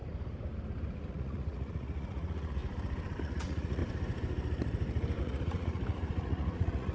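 A motor scooter passing close by, its small engine running and growing louder as it comes near.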